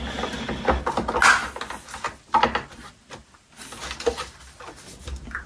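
Small plastic clicks and rattles as the old flow meter of an opened Melitta CI Touch coffee machine is unplugged and worked loose by hand. One sharp click about one and a half seconds in, then a few fainter ticks.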